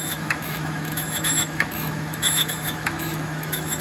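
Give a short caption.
Jones & Shipman 1400 surface grinder running with flood coolant: a steady motor hum under a grinding hiss, with frequent sharp ticks, as the wheel takes a light pass of about a thousandth of an inch across steel discs.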